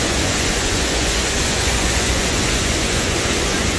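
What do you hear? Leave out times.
Steady rush of fast-flowing water, an even noise that does not change.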